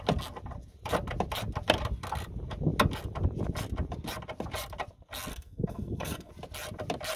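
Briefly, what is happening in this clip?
Ratchet wrench with a 10 mm socket clicking in quick runs as it undoes a bolt, the pawl ratcheting on each back-stroke.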